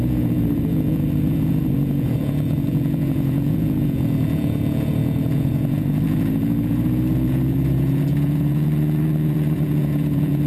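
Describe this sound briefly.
Motorcycle-engined dwarf race car's engine heard from on board, running at low speed with the revs wavering up and down.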